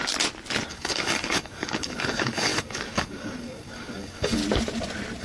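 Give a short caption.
Soft plastic packet of lemon wipes crinkling and tearing as it is handled and opened.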